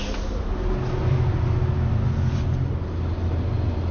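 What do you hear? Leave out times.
Battery-powered trolleybus on the move.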